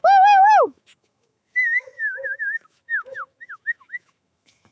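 A small dog whimpering in high cries, and someone whistling: one long cry near the start, a warbling whistled note about two seconds in, then a few short falling high notes.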